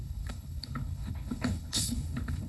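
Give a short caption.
Small irregular plastic clicks and scrapes as a precision screwdriver pries the TPA lock out of a GPEC2 engine-computer wiring connector.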